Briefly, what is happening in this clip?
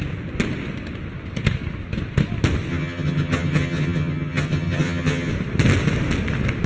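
Aerial fireworks display.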